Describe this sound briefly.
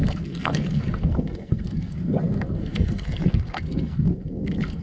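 Wind buffeting the microphone and water washing against a fishing kayak, with many scattered clicks and knocks.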